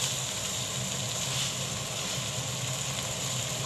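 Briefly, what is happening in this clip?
Ribeye steak searing in hot oil in a wok over a gas flame at maximum heat.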